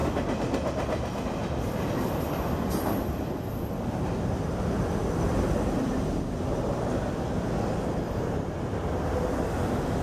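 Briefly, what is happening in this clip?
A SEPTA Silverliner IV electric commuter train pulling out while a CSX freight train passes on the next track.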